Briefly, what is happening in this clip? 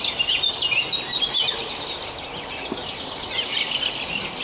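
Several songbirds singing and chirping together in dense, repeated phrases.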